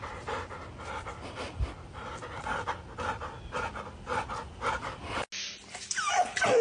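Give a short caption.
A dog panting in quick, even breaths.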